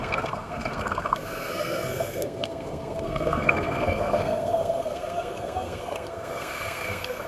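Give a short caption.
Scuba breathing heard underwater.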